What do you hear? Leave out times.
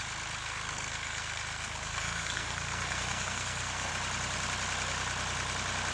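Massey Ferguson tractor engine running steadily while pulling a seed drill over tilled ground. It grows louder as it comes closer.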